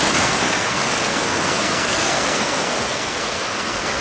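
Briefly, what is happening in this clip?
Heavy sea surf breaking and foaming over shore rocks.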